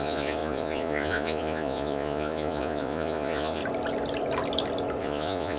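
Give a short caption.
Steady trickle of running water, with faint small scrapes and ticks from a metal nail pick working under a big toenail.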